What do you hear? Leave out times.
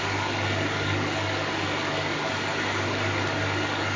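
Cooling fans of rack-mounted servers running with a steady whir and a constant high tone.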